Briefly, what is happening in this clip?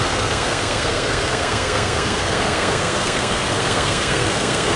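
Loud, steady rush of mountain-stream rapids, whitewater pouring over and around boulders.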